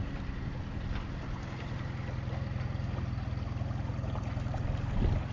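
Small 15-horsepower outboard motor running at a steady speed, pushing an inflatable dinghy along, heard from on board.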